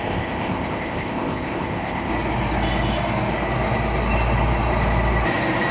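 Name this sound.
traffic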